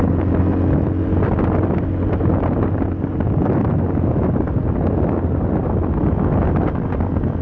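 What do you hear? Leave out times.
ATV engine running steadily while riding a dirt road.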